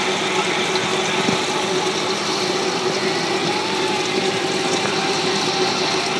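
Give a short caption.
Aquarium filter running: a steady trickle of moving water with a faint steady hum underneath.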